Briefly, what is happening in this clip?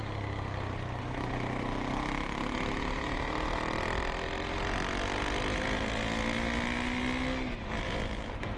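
KTM Duke 390's single-cylinder engine running through an aftermarket Grunt V2 exhaust, heard from the rider's seat while riding. The engine note climbs in repeated rising sweeps as the throttle opens and drops back between them.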